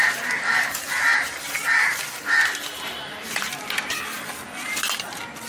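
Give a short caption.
Hands mixing boal fish steaks with salt and turmeric in a stainless steel bowl: soft handling noises.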